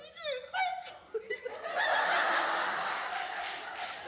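A short high-pitched vocal from a performer, then a theatre audience laughing, the laughter swelling about two seconds in and holding steady.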